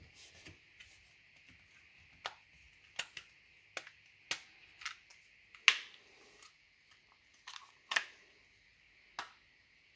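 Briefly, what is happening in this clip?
Sharp plastic clicks and knocks as the housing of a Bosch PSR Select cordless screwdriver is handled and fitted back together. The clicks come irregularly, about ten of them.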